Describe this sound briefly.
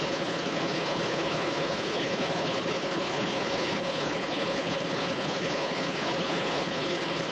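Mark VII Aquajet GT-98 touchless car wash machine running steadily: a constant rushing noise with a steady motor whine underneath.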